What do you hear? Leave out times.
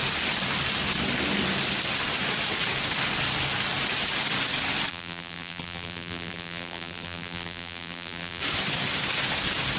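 Hailstorm: hail and heavy rain falling steadily on the lawn, street and porch, a steady hiss flecked with many small ticks from the hailstones.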